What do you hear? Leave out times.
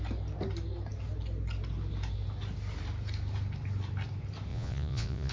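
People eating chicken curry with roti and rice: chewing, with scattered small clicks and crackles of the meal being handled, over a steady low hum.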